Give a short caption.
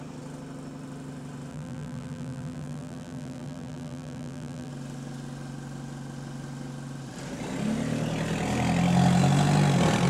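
Bus diesel engine with a burst exhaust, heard from inside the bus.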